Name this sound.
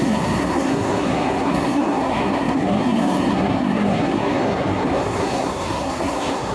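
train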